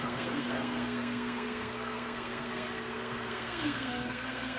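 Drink blender running behind a shop counter: a steady motor whine over a rushing noise, its pitch dropping slightly about four seconds in.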